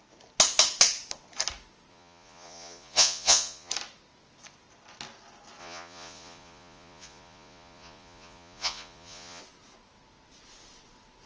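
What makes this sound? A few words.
tape measure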